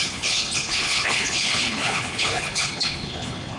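Gray langurs screeching, a quick run of shrill cries during a fight between two troops, dying down after about three seconds.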